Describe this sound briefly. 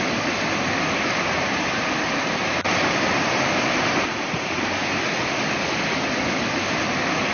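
Ocean surf washing onto a shore.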